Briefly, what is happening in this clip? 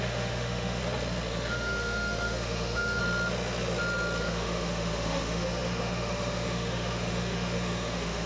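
Caterpillar 257B compact track loader's diesel engine running steadily, its pitch shifting a few times as the machine works.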